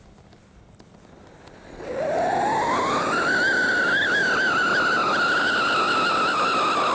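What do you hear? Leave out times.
Diwali siren firecracker going off.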